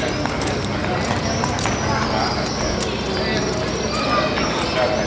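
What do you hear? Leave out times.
Indistinct voices of people talking in an open stone-paved square, with scattered sharp clicks of footsteps on the stone paving.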